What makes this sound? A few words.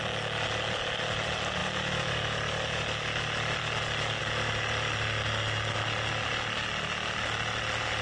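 mechanical hum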